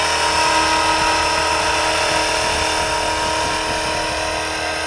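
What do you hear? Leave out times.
Electric motors and spinning rotors of a small radio-controlled rotorcraft, giving a steady high whine of several pitches at once.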